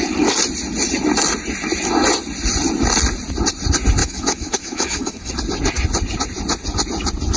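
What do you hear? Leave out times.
Cow grazing, tearing off mouthfuls of pasture grass.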